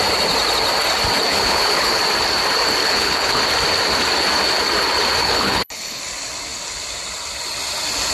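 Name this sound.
flowing water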